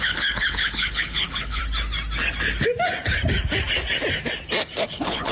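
High-pitched rapid laughter: a quick, even run of short laughs, about six a second, for the first three seconds, then looser, scattered laughing.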